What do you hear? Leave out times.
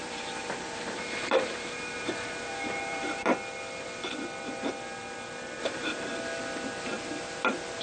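Sharp wooden clicks and knocks at irregular intervals, about seven, as a floor-supported spindle is twirled by hand and its tip knocks on a tiled floor while plying yarn. A faint steady hum runs underneath.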